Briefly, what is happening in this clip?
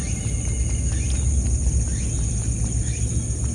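Outdoor ambience: steady high-pitched insect trilling over a low rumble.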